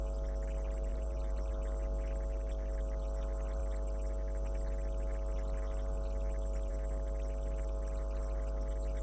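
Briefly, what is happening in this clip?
Steady electrical hum: a constant low drone with a few faint steady tones above it, unchanging throughout, and no knocks or other events.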